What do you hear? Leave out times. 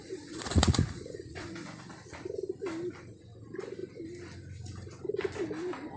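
Domestic pigeons cooing repeatedly, a steady run of short, low, warbling coos.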